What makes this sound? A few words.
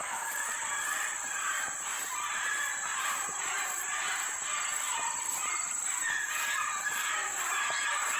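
beagle pack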